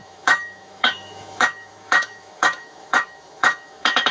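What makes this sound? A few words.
anvil hammering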